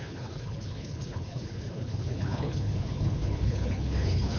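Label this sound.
ambient noise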